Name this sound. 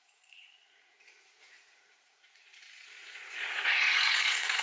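aerosol can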